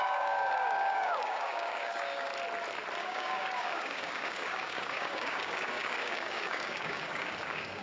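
Audience applauding in a large hall, a dense steady clapping throughout. A few voices hold long drawn-out calls over it in the first second and a half.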